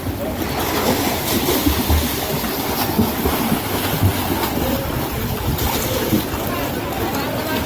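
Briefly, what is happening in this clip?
Pool water splashing under a child's kicking feet as she swims on her back: a steady wash of water noise broken by small, irregular splashes.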